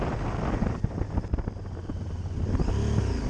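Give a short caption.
Honda Varadero motorcycle riding along a gravel road, heard from an onboard camera: heavy wind rush on the microphone over the steady engine and tyre noise.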